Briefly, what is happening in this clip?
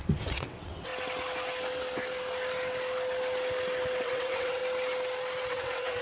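Brief rustling and clicks of dry leaves being picked off car carpet.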